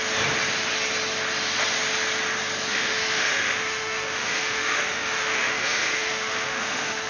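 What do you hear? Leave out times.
Vacuum-chamber helium leak test machine running: a steady hiss with a steady hum.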